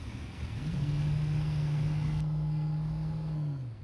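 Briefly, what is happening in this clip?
Off-road rock crawler's engine revved hard in repeated bursts while climbing rocks through a creek.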